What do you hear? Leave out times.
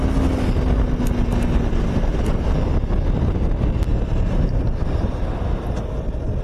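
A vehicle moving at speed: steady wind rush and rumble on the microphone.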